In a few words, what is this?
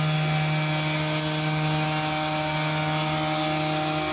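CNC router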